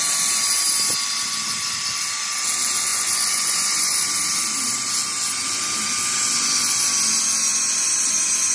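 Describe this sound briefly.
Electric angle grinder running steadily with a high whine and hiss, its disc grinding down the weld bead on a broken crankshaft that has been welded back together.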